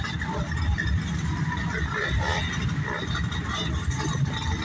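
Engine of a classic pickup truck rumbling steadily as it pulls out onto the road.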